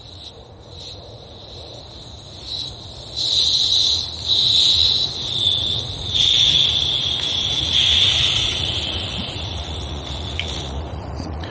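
Air hissing out of a bicycle tyre through its valve as the valve core is unscrewed. The thin, high hiss swells about three and a half seconds in, wavers, and slowly fades as the pressure drops. A small click comes near the end.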